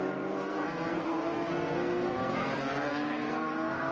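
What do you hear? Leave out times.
BMW E36 and E46 3 Series race cars accelerating past on the straight, engines climbing in pitch through each gear and dropping back at every upshift, one car after another.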